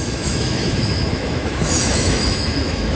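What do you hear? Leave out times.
Intermodal freight train cars rolling past: a continuous rumble of steel wheels on rail that grows steadily louder, with a few brief high wheel squeals.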